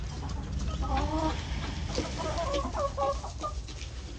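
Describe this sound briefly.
Hens clucking in a coop while they feed. The short, soft calls come in several loose runs.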